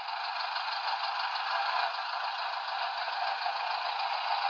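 Steady in-cabin running noise of an old Volkswagen Beetle rolling slowly: its air-cooled engine running with the body and fittings rattling.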